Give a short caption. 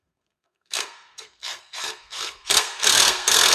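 Cordless impact wrench driving the threaded belt-tensioning screw on an electric motor mount, drawing the motor back to tighten the drive belt. It runs in several short bursts.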